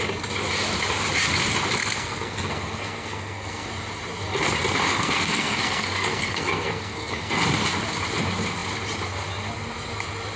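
Caterpillar hydraulic excavator's diesel engine running steadily while it tears down a wood-frame house, with crunching and clattering of breaking lumber and corrugated sheet metal. The crashing swells in loud stretches, most of all around the middle.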